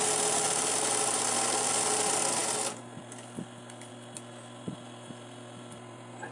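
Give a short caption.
A 20U-type industrial zig-zag sewing machine running at a steady speed, satin-stitching the edge of a fabric appliqué held in a hoop.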